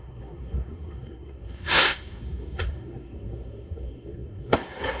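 Ground-launched fireworks going off. There is a loud burst lasting about half a second about two seconds in, then a sharp crack and another burst near the end.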